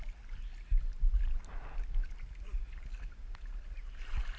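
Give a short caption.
Swimming-pool water sloshing and lapping against a GoPro camera held at the waterline, heard as a muffled low rumble with irregular thuds and small splashes.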